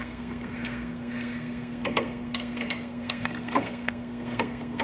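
Light metallic clicks and taps of small metal parts being handled and fitted back into a Linotype's metal pot mechanism, coming irregularly from about two seconds in, over a steady low hum.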